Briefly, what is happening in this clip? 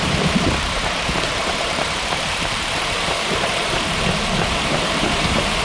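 Steady rush of wind on the microphone and road noise from a bicycle riding on asphalt.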